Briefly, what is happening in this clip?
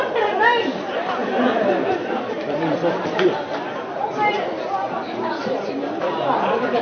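Many voices chattering at once, overlapping, with no single voice standing out.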